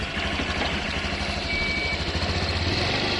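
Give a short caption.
Motor scooter engine idling with a steady low putter.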